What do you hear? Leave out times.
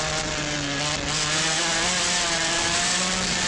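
Parilla 125cc two-stroke kart engine heard onboard at racing pace, loud and close. Its pitch climbs as the kart accelerates and drops sharply off the throttle into corners, several times over.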